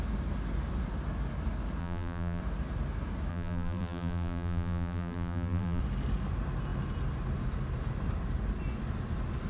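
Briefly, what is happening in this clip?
Road noise inside a moving car's cabin: a steady low rumble of the car's engine and tyres on the road.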